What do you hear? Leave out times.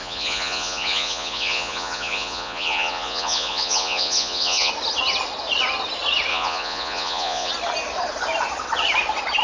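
Birds chirping and calling throughout.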